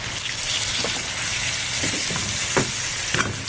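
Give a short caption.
Raw chicken pieces frying in hot oil in an electric wok as they are added a spoonful at a time. The sizzle grows louder as more pieces go in, with scattered light clicks.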